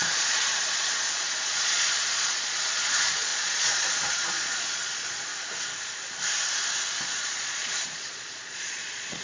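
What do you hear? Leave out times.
Raw ground turkey and turkey sausage sizzling in a hot frying pan while a spatula breaks the meat up, with a few short scrapes of the spatula.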